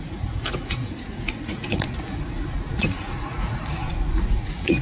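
Scattered sharp plastic clicks and taps, about half a dozen, as a rear wiper blade is handled and fitted onto its wiper arm.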